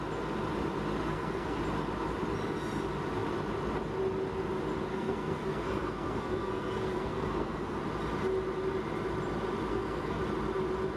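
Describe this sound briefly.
Diesel shunting locomotive's engine running steadily under way, a constant drone with a steady whine over it, with the rumble of the locomotive's wheels on the rails.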